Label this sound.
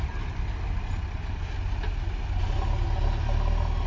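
backhoe loader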